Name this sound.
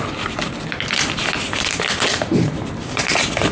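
paper and plastic packet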